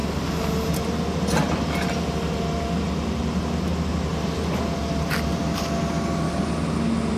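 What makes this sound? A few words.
excavator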